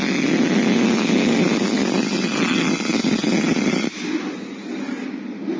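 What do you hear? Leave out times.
Automatic CNC arc welder welding the seam of a sheet-metal water tray.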